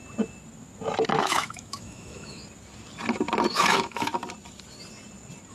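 Small plastic toy zebra sliding down a board into a pond and splashing into the water: two short noisy bursts, the louder one, the splash, about three seconds in.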